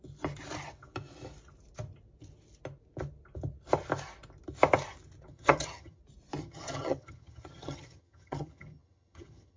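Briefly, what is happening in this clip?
Chef's knife slicing through green vegetable stalks and striking a wooden cutting board: irregular runs of quick, sharp chops with short pauses between them.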